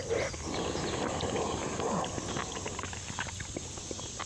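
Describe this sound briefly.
A man eating noodles off a plastic spoon.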